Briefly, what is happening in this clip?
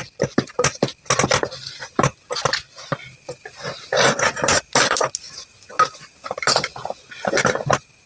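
A wooden spatula stirring and scraping maize flour and water in a metal pot, with quick irregular scrapes and knocks against the pot as the mixture thickens into fufu dough.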